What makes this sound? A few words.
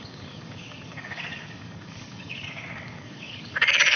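frog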